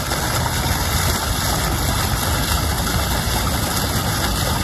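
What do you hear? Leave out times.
Fountain water splashing down into its basin in a steady, unbroken rush.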